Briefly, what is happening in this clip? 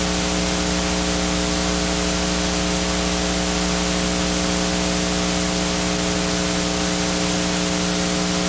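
Steady electrical mains hum, a low buzz with a stack of overtones, over an even hiss; it does not change and no game sound comes through.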